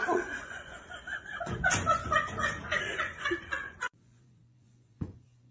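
People laughing and snickering, cutting off abruptly about three and a half seconds in. After it, a low steady hum with a single click.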